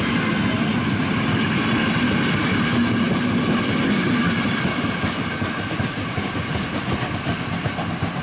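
Passenger coaches rolling past close by as a train pulls out, the wheels clattering rapidly over the rail joints in a loud, continuous rumble. The sound eases slightly near the end as the last coach draws away.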